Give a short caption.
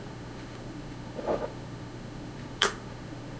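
Soft sips and swallows of water from a mug.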